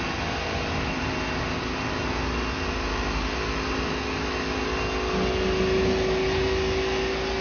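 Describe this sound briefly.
Dust-extraction vacuum on a fibre-cement cutting tool running steadily, a drone with several hum tones that shift in pitch now and then.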